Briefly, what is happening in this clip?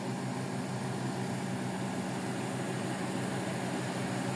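Diesel generator set of a stainless-steel train power car running with a steady hum as the passenger train set rolls slowly past.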